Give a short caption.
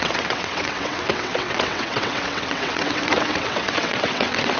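Steady rain falling on a rooftop: an even hiss of many fine drops, unchanging throughout.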